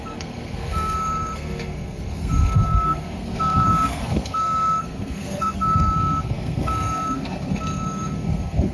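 A work vehicle's reversing alarm beeping at an even pace, about one beep every two-thirds of a second, over the low rumble of an engine. The beeping stops shortly before a loud thump near the end.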